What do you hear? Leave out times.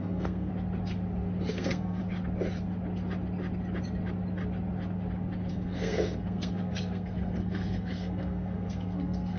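Eating sounds: wet chewing and mouth clicks with a few short breaths through the nose, over a steady low hum.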